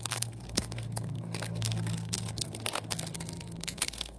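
Foil Pokémon booster pack wrapper crinkling and crackling in irregular bursts as it is worked open by hand; the pack is hard to open.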